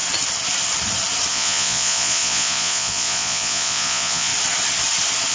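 Drumstick and potato fry sizzling in a hot wok as it is stirred, a steady hiss; the cooking water has boiled off and the vegetables are frying dry.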